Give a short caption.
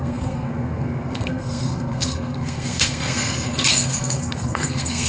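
Hands handling a paperback photobook and lyric book on a bubble-wrap sheet: the books are set down, covers slide and paper pages rustle.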